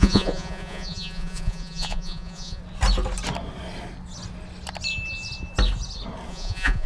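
Small birds chirping with repeated short, falling calls, while pieces of firewood are set down in a brick oven with a few dull knocks. A low steady hum runs underneath.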